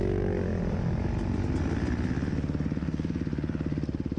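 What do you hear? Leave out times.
Dirt bike engines running close by, revved up and down several times so the pitch rises and falls, as riders move off across rough grass.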